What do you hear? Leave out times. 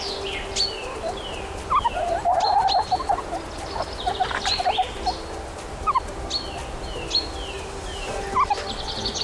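Songbirds chirping and calling.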